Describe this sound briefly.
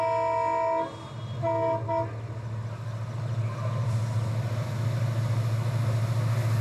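An EMD WDP-4D diesel locomotive sounds its multi-tone horn.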